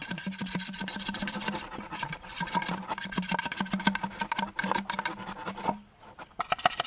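Large knife blade scraping and chipping at the end of a green bamboo tube in a fast run of short strokes, pausing briefly about five and a half seconds in before a few more strokes.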